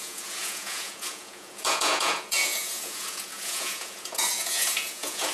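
Metal spatula stirring and scraping whole spices (coriander seeds, bay leaves, dried red chillies) around a stainless steel pan, with a few sharp clinks of metal on metal about one and a half seconds in. Under it, a faint sizzle of the spices frying in a little oil over a very low flame.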